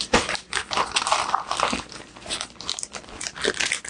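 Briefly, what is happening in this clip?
Plastic packaging bag crinkling and rustling as it is handled and opened.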